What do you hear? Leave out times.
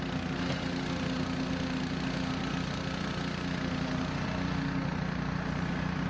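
Volvo excavator's diesel engine running steadily, with crackling and a few sharp clicks from the work over it.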